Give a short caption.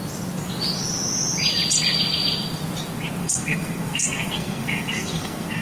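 Small songbirds chirping.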